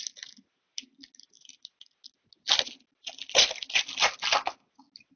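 Trading-card pack wrapper being torn open and crinkled in the hands, a run of crackling tears and crinkles that is densest and loudest about two and a half to four and a half seconds in.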